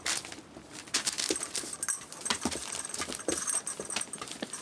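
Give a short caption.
Seven-week-old rough collie puppies scampering and tussling on newspaper over a wooden floor: constant paper rustling and scrabbling.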